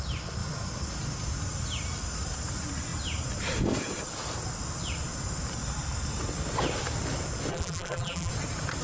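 Outdoor woodland ambience: a steady high-pitched insect drone, with a short falling chirp repeated about once a second. A brief rustle-like thump about halfway through is the loudest sound.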